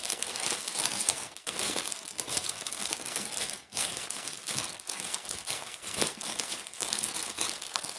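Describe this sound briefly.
Plastic bags of diamond-painting drills crinkling as they are handled and shuffled, with uneven sharp crackles.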